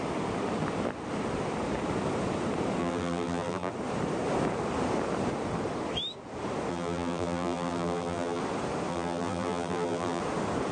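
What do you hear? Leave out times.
Sea surf washing onto a sandy beach as a steady rushing noise, with wind buffeting the microphone.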